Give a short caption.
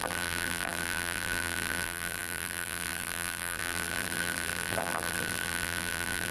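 Large vertical band saw running with a steady high whine while it rips through a wooden board.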